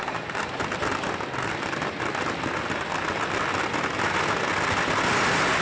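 Firecrackers packed inside a burning Ravana effigy going off in a dense, continuous crackle, growing louder over the last few seconds as the effigy bursts into flame.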